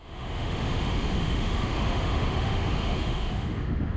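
Wind buffeting the microphone of a camera carried by a road cyclist riding at speed: a steady, dense rush with a strong deep rumble, fading in over the first half second.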